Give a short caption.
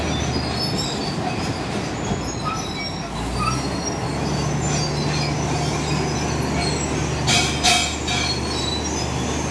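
BEML D155A bulldozer's Cummins KT1150 six-cylinder diesel running steadily as the dozer pushes material with its blade.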